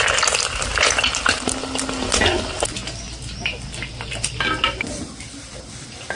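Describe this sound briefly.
Chicken eggs frying in hot oil in a wok.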